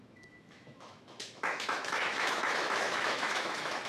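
Audience applauding: after a brief near-quiet pause the clapping sets in about one and a half seconds in and carries on steadily, easing off near the end.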